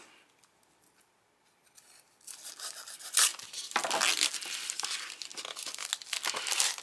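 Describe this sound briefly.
Sheets of colored cardstock rustling and crinkling as one is pulled from a stack and handled.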